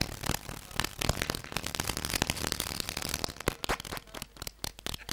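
Rapid, irregular crackling and clicking from a handheld microphone knocking and rubbing against a plastic pipe.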